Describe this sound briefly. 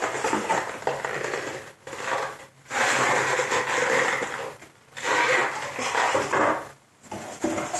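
Hands handling a graphics card's cardboard box and packaging.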